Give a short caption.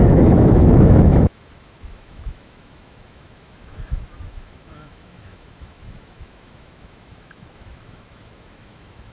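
Wind buffeting a camera microphone, a loud low rumble without any tone.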